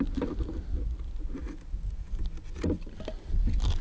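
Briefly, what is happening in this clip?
Handling sounds of a rubber water hose being worked onto the plastic float-valve fitting of a cattle waterer and a hose clamp being fitted.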